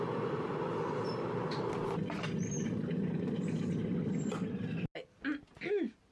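Electric kettle rumbling steadily as it heats water towards the boil, with a couple of light clicks over it; the rumble cuts off suddenly about five seconds in.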